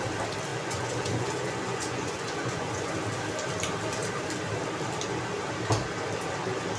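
Egg and dried radish frying in oil in a non-stick wok: a steady sizzle with scattered crackles, and the spatula moving the pieces around. One louder knock about five and a half seconds in.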